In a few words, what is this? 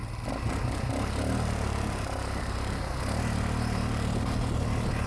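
ATV engine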